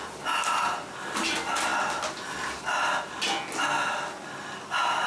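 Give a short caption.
A woman breathing hard from exertion mid-workout.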